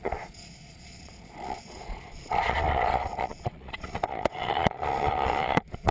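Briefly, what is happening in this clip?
Sea water rushing and splashing at the stern of a sportfishing boat.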